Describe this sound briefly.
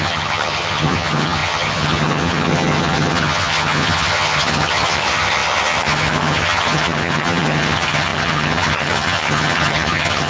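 Shallow creek water running steadily over rocks.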